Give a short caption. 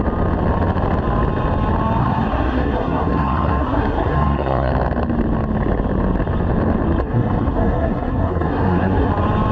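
Legend car's Yamaha four-cylinder motorcycle engine at racing speed, heard from inside the cockpit. Its note rises and falls over and over as it accelerates down the straights and backs off into the turns.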